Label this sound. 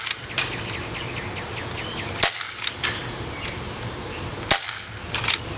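airsoft pistol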